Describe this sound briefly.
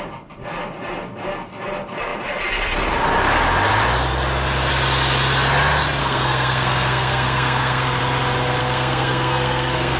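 Truck-mounted borewell drilling rig starting up: a few loose knocks.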